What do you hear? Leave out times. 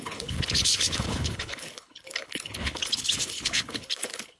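Small birds feeding at a seed feeder: irregular pecking and tapping clicks.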